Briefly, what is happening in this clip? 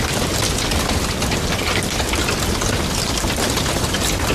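Log fire crackling in a fireplace: a steady hiss with frequent small, irregular pops.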